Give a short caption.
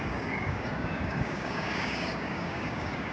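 Outdoor ambience: a steady low rumble of wind on the microphone and distant traffic.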